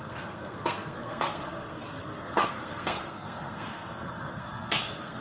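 Gas blowtorch burning with a steady roar against a goat's skin, singeing off the hair, while a knife scrapes the charred hair away in about six short, sharp strokes.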